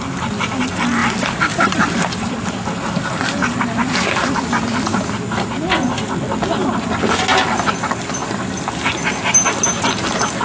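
Dogs panting and moving about, with scattered short clicks and knocks.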